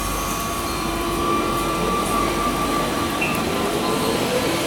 Leytonstone underground station platform. Trains coming and going, station announcements, a regular bleep from the PA system and passing passengers.
London, UK, 30 June 2017, 16:20